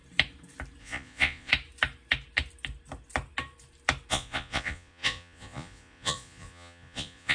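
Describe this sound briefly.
Cooked rice being mixed with seasoning in a glass bowl.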